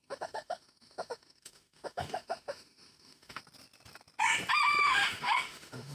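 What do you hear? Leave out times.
Red junglefowl roosters clucking in many short calls.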